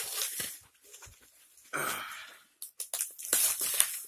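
Cardboard box and bubble-wrap packaging being handled and torn open, rustling and crinkling in short, irregular bursts. A brief pitched vocal sound comes about two seconds in.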